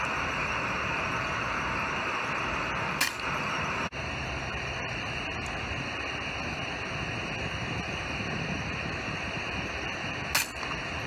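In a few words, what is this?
air rifle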